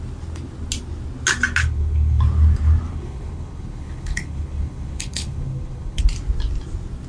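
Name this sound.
plastic toy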